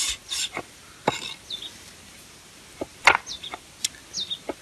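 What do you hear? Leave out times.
Large broad-bladed knife slicing pickled cucumbers on a wooden cutting board: about seven sharp knocks of the blade striking the board, spaced irregularly, three of them much louder than the rest.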